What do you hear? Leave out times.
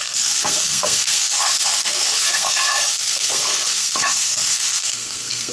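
Freshly chopped onions sizzling in hot oil in a non-stick frying pan, stirred with a wooden spatula that scrapes and knocks against the pan a few times.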